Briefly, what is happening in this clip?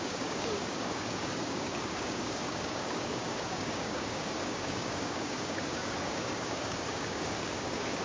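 Steady rushing noise of running water.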